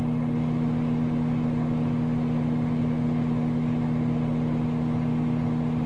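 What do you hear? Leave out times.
Microwave oven running: a steady, unchanging low hum.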